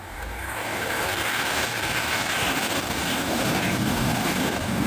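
Land Rover's engine working hard as it drives through deep snow, getting louder over the first few seconds and then holding steady, with a broad rushing noise over the engine hum.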